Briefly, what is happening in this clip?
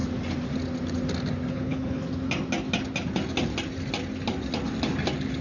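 Diesel engines of a Hyundai crawler excavator and a loaded dump truck running steadily, with frequent knocks and clatter over the engine sound.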